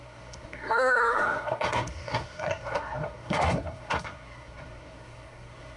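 A few sharp knocks and clinks as items are set onto the door shelf of a small refrigerator, the loudest about three and a half seconds in. A brief hummed voice sound comes about a second in.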